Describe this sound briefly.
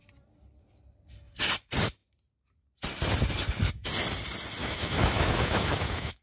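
Compressed air from a blow gun hissing through the port of a small motorcycle cylinder head: two short blasts.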